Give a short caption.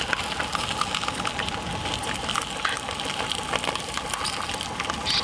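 Industrial twin-shaft shredder running with a steady motor whine while its blades crush and tear a whole octopus, with a dense crackle of clicks and crunches throughout.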